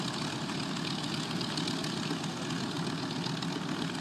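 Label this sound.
aircraft engine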